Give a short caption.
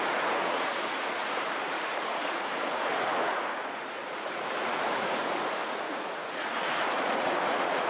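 Small sea waves breaking and washing over a pebble beach.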